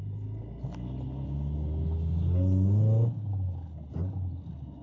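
Car engine revving up, its pitch rising steadily for about two seconds before the throttle closes abruptly a little over three seconds in. A sharp crack follows about a second later.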